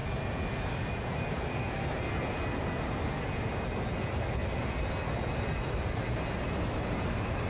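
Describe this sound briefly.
Jet airliner engines running.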